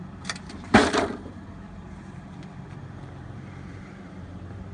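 Craftsman push mower set back down onto its wheels on concrete: one loud thud with a short rattle about half a second in, after a couple of light knocks, over a steady low hum.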